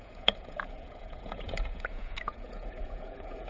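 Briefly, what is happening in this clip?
River water gurgling and splashing right against a camera held at the surface of a rocky stream.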